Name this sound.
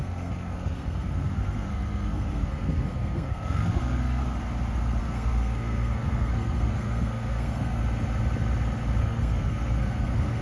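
tractor engine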